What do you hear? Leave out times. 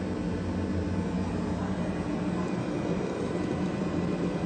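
Steady whirring hum of a running desktop computer's cooling fans.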